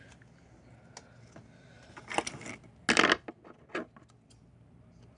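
Duct tape being pulled off the roll: two short ripping bursts a little past halfway, among light clicks and handling noises.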